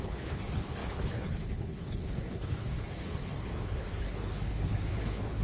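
Heavy rain and driving noise heard from inside a moving car in a tropical-storm downpour: a steady wash of rain and road spray with a deep rumble from wind buffeting the microphone.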